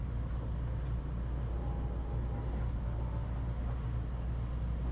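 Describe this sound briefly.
Steady low rumble and hum inside a moving 285-series Sunrise Express sleeper train as it pulls slowly out of the station, with a few faint clicks from the rails.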